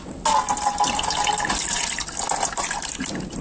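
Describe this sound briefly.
Wood apple (bel) pulp and water poured onto a stainless steel perforated strainer, splashing and draining through the holes.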